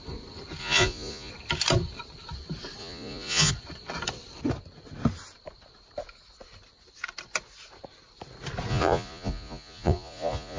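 A few sharp metallic clicks and knocks spaced a second or two apart, the loudest about half a second in, from handling a scoped bolt-action rifle on a vehicle-mounted gun rest. A thin, steady high-pitched insect drone runs underneath.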